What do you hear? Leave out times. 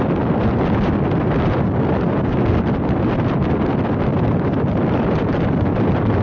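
Wind rushing steadily and loudly over the microphone, held out from a moving passenger train, mixed with the train's running noise on the track.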